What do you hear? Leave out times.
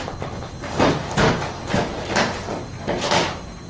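Kittens at play making a scatter of irregular knocks and thumps on furniture and toys.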